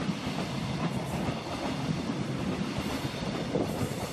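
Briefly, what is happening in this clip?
Korail class 311000 commuter electric train passing close by, a steady loud rush of wheel and rail noise with rapid irregular clacks as its cars go over the track.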